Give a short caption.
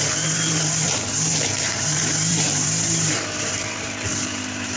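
Petrol brush cutter fitted with nylon trimmer line running, its engine revving up and dropping back over and over as the throttle is worked while cutting grass.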